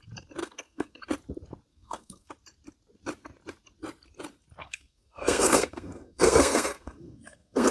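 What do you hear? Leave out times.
Close-miked eating of jjamppong, spicy Korean seafood noodle soup.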